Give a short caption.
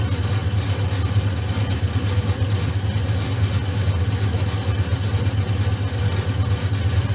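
Electric potter's wheel running with a steady low hum as the wheel head spins.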